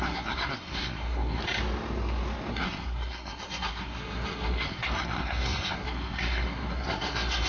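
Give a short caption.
Bread knife sawing back and forth through a crusty sourdough loaf, a rasping scrape with each stroke and a few sharp crackles from the crust.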